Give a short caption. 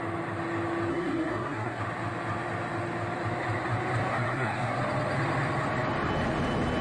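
Train running with a steady rumble.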